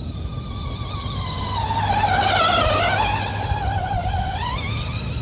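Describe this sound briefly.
Brushless electric motor and drivetrain of a large RC monster truck whining as it drives past through grass.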